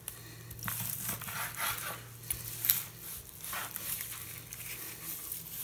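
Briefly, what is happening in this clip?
A long kitchen knife cutting through smoked, sauced pork spare ribs on a bamboo cutting board: irregular slicing and scraping strokes, with the blade now and then tapping the board.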